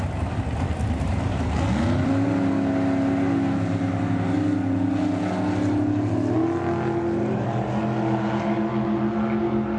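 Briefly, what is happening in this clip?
Drag-racing cars, a Chevrolet Nova and a roadster, running loud at the starting line and launching down the strip.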